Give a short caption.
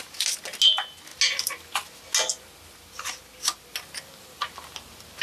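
Irregular clicks, knocks and rattles of a BMW M50B25 engine's wiring harness, connectors and intake manifold being handled and worked free.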